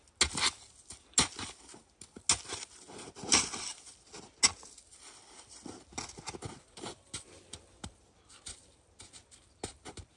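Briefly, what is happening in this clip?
Snow shovel digging and scraping into packed snow in irregular strokes, each a short crunch, with boots crunching in the snow. Later come softer, quicker scrapes and pats as snow is pressed and smoothed by hand on an igloo's dome.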